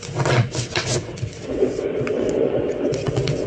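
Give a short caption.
A deck of oracle cards being shuffled by hand: three short bursts of rapid clicking card edges, with scattered single card taps between them.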